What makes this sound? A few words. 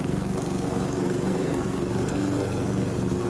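lawn mower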